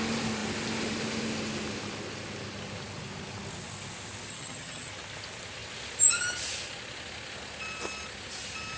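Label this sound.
truck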